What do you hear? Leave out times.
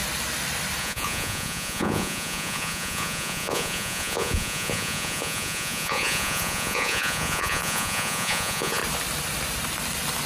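Meat and sliced ginger sizzling steadily in a wok, with a metal spatula scraping and knocking against the pan now and then as the food is turned.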